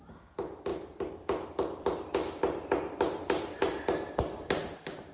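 Steady, evenly paced hammering, about three to four sharp knocks a second, beginning about half a second in.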